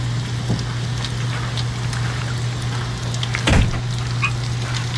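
Hot frying oil crackling faintly, with scattered small pops, over a steady low hum. About two-thirds of the way in comes one short, loud knock.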